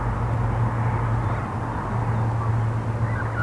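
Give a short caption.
Distant Pacific National 81 class diesel-electric locomotives (EMD two-stroke V16s) approaching under power.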